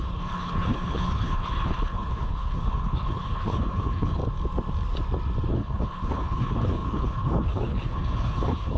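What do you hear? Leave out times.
Boat motor running steadily with a high, even whine, under wind buffeting the microphone.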